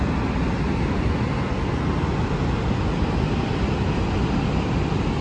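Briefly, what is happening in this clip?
Steady roar of the Horseshoe Falls, a dense rushing-water noise.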